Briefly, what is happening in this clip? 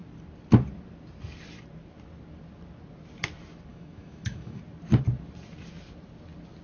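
Strips of double-sided Tear & Tape adhesive being torn off and pressed onto card stock: a handful of sharp clicks and taps.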